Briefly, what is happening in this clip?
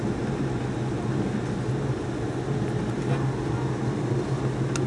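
Running noise of a moving passenger train heard from inside the coach.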